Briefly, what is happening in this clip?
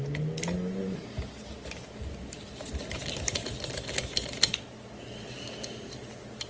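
Screwdriver backing the long slot screw out of a Henry .22 rifle's barrel band: scattered small metallic clicks and taps.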